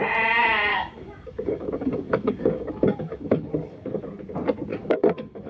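A restrained, injured sheep gives one quavering bleat about a second long, shortly after the start. Small clicks and rustling from handling follow.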